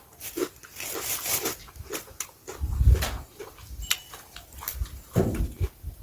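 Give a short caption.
Close-up chewing and crunching of mouthfuls of green papaya salad and fresh raw greens: many quick, irregular crisp crunches.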